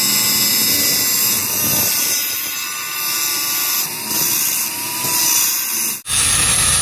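Small high-speed rotary tool grinding metal bearing steel, a steady high whine with many high tones and little low end. It cuts off suddenly about six seconds in, giving way to a fuller, louder noise.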